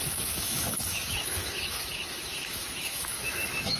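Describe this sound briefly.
Dogs playing.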